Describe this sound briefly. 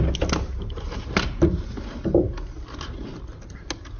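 Plastic wiring connectors and harness being handled and plugged into the plastic housing of a Mercedes W204 front SAM module: scattered clicks, light knocks and rattling.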